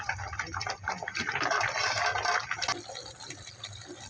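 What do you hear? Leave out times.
Thick masala gravy in a cooking pot.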